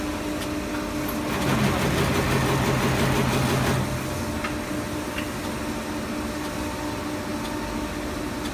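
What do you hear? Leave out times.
Honyeu HY-A570 five-axis brush tufting machine running.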